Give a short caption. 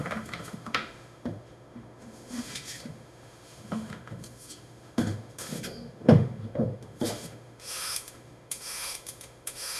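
Dishes and cutlery clinking and scraping in a kitchen: an irregular run of sharp clicks and clatters, over a faint steady hum.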